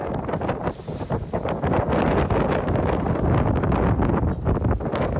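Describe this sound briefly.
Strong wind buffeting the microphone in gusts, over the rush of water along the hull of a sailing yacht moving fast under sail.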